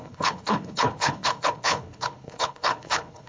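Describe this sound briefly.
Hand tools being handled.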